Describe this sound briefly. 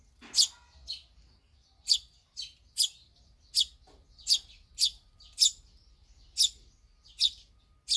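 A small bird chirping.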